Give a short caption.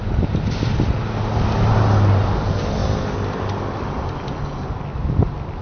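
A motor vehicle passing close by on the road.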